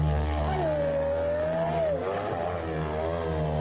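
Hill-climb dirt bike engine running hard at high throttle as it climbs a steep dirt slope, its pitch rising and falling, with a dip about two seconds in before it climbs again.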